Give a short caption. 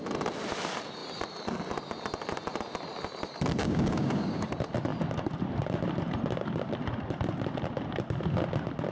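Fireworks going off in quick succession, a dense run of sharp cracks and pops.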